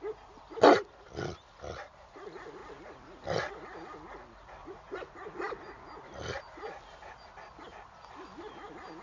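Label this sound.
dog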